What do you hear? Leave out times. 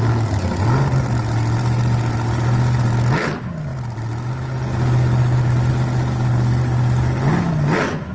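Vintage front-engine dragster's engine idling loudly with a lumpy, pulsing beat while the car rolls back slowly.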